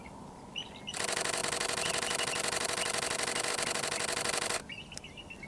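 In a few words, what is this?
camera shutter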